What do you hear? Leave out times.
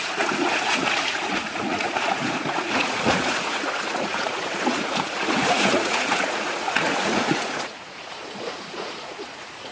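Loud, continuous splashing as someone thrashes in shallow stream water, grabbing at fish by hand.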